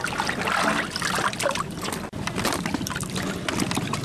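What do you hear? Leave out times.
Peeled sweet potato chunks being washed by hand in a metal basin of water: irregular small splashes, with water dripping and trickling back into the basin as handfuls are lifted out.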